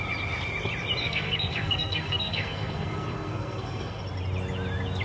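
A songbird singing: a held whistle, then a quick run of about six down-slurred notes, with fainter high notes near the end, over a low steady rumble.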